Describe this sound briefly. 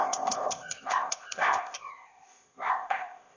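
A Shiba Inu puppy barking repeatedly in short, high yaps, about ten in all at uneven gaps. Between some barks come short high whines that fall in pitch.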